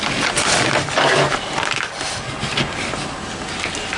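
Thin plastic bag crinkling and rustling in irregular bursts as it is handled and opened, louder in the first half.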